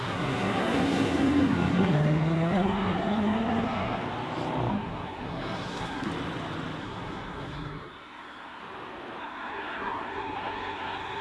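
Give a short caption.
Mercedes-AMG SL63's 4.0-litre twin-turbo V8 accelerating hard in several separate runs, its note climbing in pitch through the gears again and again.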